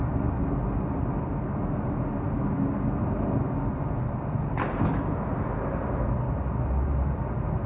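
Spiral perforated-metal filter mesh tube forming machine running with a steady mechanical rumble. There is a sharp click just after the start and two sharp metallic strikes about four and a half seconds in.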